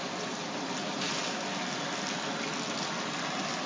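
Handheld gas torch running with a steady rush over a grill, with oysters bubbling in their juices in the shell.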